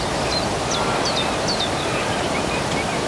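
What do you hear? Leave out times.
Small birds singing, series of short high chirps repeated throughout, over a faint steady outdoor hiss.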